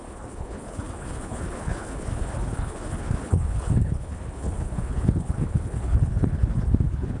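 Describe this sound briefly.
Wind buffeting the camera microphone in uneven gusts, a low rumbling noise, with leaves rustling in the trees.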